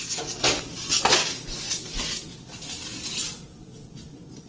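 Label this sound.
egg carton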